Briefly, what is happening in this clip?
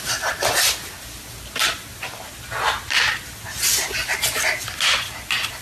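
Large cardboard floor-puzzle pieces being picked up, slid and set down on a wooden floor: faint scattered taps and rustles.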